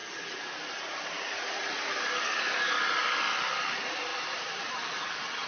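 A vehicle passing by: a steady rushing noise that grows to its loudest about halfway through, then fades.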